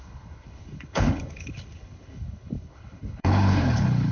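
A single sharp knock about a second in. Near the end, the Jeep Comanche's engine comes in suddenly, running at raised revs that settle down to a steady lower note.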